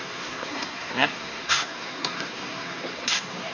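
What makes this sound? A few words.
animal call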